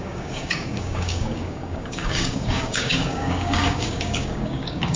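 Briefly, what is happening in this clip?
Two people eating rice and curry with their hands: chewing and mouth sounds, with fingers mixing food on steel plates, heard as short scattered clicks over a low steady hum.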